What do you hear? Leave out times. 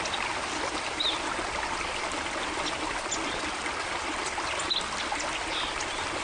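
A stream flowing steadily, with a continuous rush and trickle of water. Scattered brief, high bird chirps sound over it.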